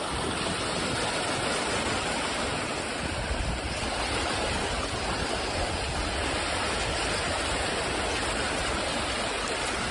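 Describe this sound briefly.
Small sea waves breaking and washing up a shallow sandy shore and around rocks, a steady wash of surf. Wind buffets the microphone with a low rumble underneath.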